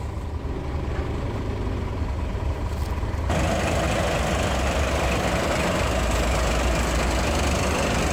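Scania P380 truck's diesel engine idling, muffled at first as from inside the cab. About three seconds in, it cuts to the engine heard up close under the tilted cab, louder and fuller.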